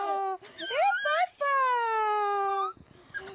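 A baby vocalising in long, drawn-out wails that fall slowly in pitch, two of them, with short rising squeals between them.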